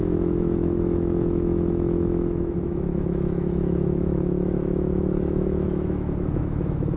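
Suzuki Raider Fi 150's single-cylinder four-stroke engine running at a steady cruising speed, its note holding even.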